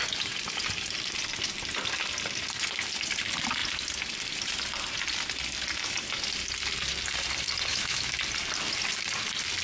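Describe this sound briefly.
Chunks of fish frying in hot cooking oil in a frying pan: a steady sizzle with many small sharp pops and spits throughout.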